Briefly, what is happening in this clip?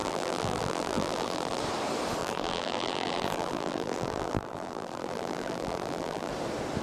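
Steady rush of water spilling over a low rock-ledge waterfall and foaming around the kayak.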